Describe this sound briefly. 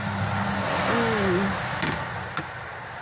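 Scattered clicks and knocks of a plastic fork against a glass jar of pepper rings and the jar being handled and set down, over a steady low hum.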